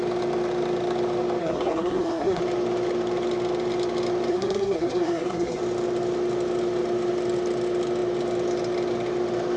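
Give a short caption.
An electric woodworking machine switches on and runs steadily with a strong, even hum.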